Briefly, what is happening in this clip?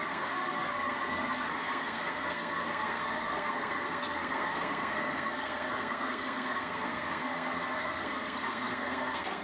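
Mantis shrimp deep-frying in a wok of hot oil.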